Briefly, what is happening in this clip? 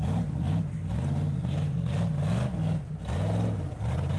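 Rock-crawler 4x4 buggy's engine idling and revving unevenly as it works slowly over boulders.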